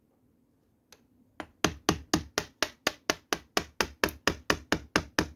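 Wooden mallet striking a chisel's handle, driving the chisel into a block of wood. A single tap is followed by a fast, even run of sharp knocks, about four a second.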